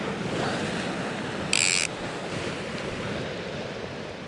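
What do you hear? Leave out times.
Sea surf washing on the shore, with wind buffeting the microphone.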